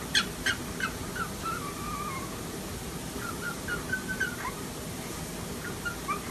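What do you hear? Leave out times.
A cockatoo making a run of soft, squeaky chirps and short wavering calls.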